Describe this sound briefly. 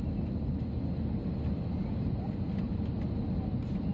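Airliner cabin noise over the wing of an Airbus A320-family jet on final approach: a steady, loud rumble of engines and airflow.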